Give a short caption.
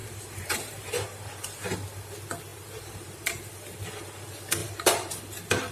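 Rice-flour chakodilu rings sizzling as they deep-fry in oil in a metal kadai, while a wire-mesh skimmer turns and lifts them, clinking and scraping against the pan many times, over a steady low hum.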